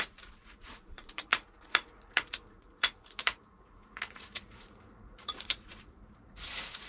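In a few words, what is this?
breaking lumps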